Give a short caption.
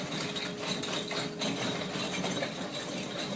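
A boom-mounted rotary pick cutter head grinding and crackling into rock over a steady motor whine.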